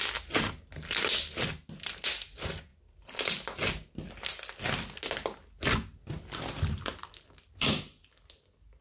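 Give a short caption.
Hands squeezing, stretching and folding a large batch of glossy slime mixed with foam beads, giving irregular sticky clicks and pops as it is pressed and pulled.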